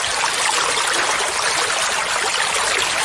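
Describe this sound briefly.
Shallow stream running over rocks and stones: a steady, even trickle of water, mostly light and high with little low rumble.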